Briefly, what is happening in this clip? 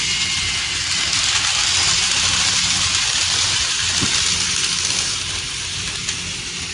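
N scale model train running on the layout's track: a faint hiss of small wheels on rail with a thin motor whine.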